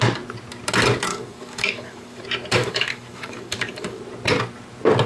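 Irregular clicks and taps of plastic and wire connectors being handled inside an electric meter's plastic housing as the spade connectors on its internal leads are worked loose.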